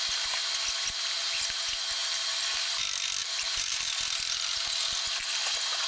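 Aircraft assembly hall noise: a steady hiss and hum with many scattered clicks and taps of hand tools being worked on fittings, and a brief low rumble about three seconds in.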